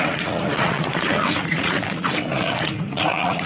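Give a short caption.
Film-soundtrack dinosaur growls and roars, a rapid string of rough cries one after another over a steady low hum.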